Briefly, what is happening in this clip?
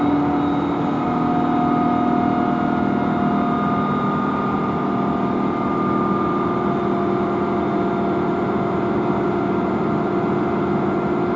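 SNCF BB 7200 electric locomotive standing at the head of its train with its equipment whining.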